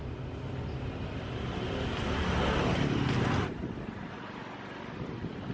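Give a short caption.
Road traffic: vehicles passing close by, the noise starting suddenly and swelling and fading several times.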